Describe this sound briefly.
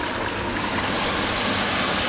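Tamarind water going into a large pot of hot fried spice masala, with a steady loud sizzle. A ladle stirring knocks against the pot a few times.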